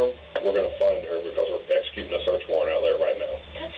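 Speech only: a voice in a thin, muffled recording with its upper range cut off, the kind of sound of interview-room or telephone audio.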